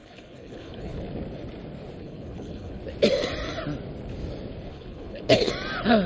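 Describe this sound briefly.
Dog sled gliding along a packed snow trail: a steady rushing of the runners on snow and wind on the microphone.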